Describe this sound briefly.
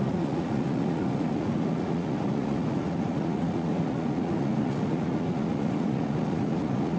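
Steady cabin drone of a Boeing 777-300ER in cruise.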